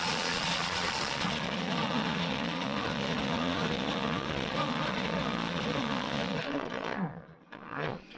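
Bench grinding wheel grinding down the head of a bolt that a cordless drill spins against it: a steady motor hum under a continuous grinding hiss, which stops about six and a half seconds in.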